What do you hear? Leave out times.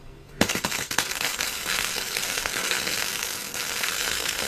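Harbor Freight 90 amp flux-core wire welder welding rebar: the arc crackles steadily in two runs.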